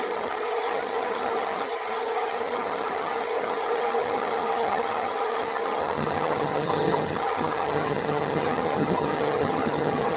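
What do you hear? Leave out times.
Yamaha YPJ-TC e-bike's mid-drive assist motor whining at a steady pitch under pedalling.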